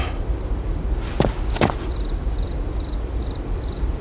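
Two footsteps on a hard floor, a little under half a second apart, about one and a half seconds in, after a brief rustle at the start. A faint, high chirping repeats in the background from about halfway through.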